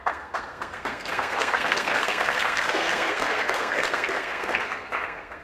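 Audience applauding: a few scattered claps at first, building to full applause, then dying away near the end.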